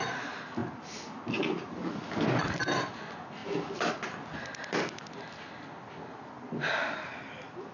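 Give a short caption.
A hinged knee brace being handled and strapped onto a leg.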